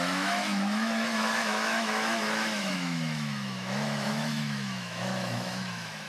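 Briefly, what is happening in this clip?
Suzuki Jimny engine revving hard under load as the truck climbs out of a muddy creek rut.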